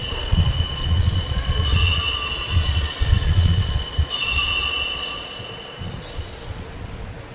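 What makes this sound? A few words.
altar bells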